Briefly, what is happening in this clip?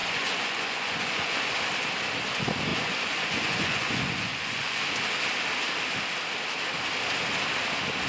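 Rain shower falling steadily on leaves and undergrowth, a dense even hiss. Several low rumbles swell and fade beneath it.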